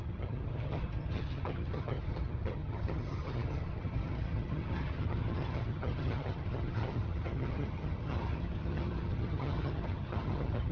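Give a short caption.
Freight train rolling steadily past, a continuous heavy rumble with its cars clicking and clattering over the rail joints.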